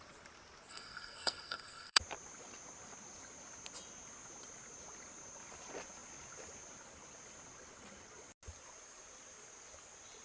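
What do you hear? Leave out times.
Shallow stream trickling and flowing over rocks, a steady rushing sound.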